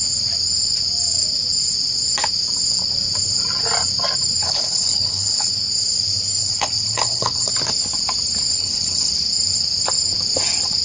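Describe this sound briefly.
Steady high-pitched insect chorus, with scattered small clicks and scrapes of a spoon against a steel pot and a plastic cup.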